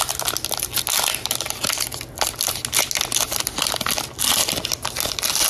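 Trading-card pack wrapper crinkling and tearing as it is peeled open by hand, a dense run of small crackles.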